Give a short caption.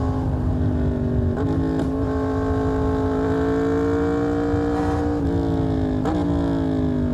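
Yamaha MT-10's 998 cc crossplane inline-four engine pulling hard on the road, with wind rushing on the microphone. The note is broken briefly a few times by gear changes.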